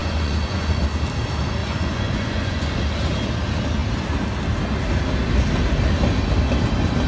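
Freight train cars rolling slowly past on wet rails, a steady low rumble of steel wheels on the track, with the train riding its brakes.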